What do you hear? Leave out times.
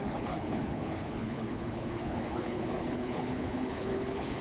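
Class 455 electric multiple unit running along the platform as it gathers speed, its traction motors giving a whine that slowly rises in pitch over the rumble of wheels on rail.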